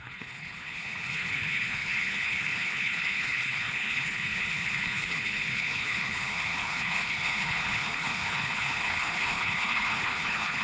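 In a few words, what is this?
wind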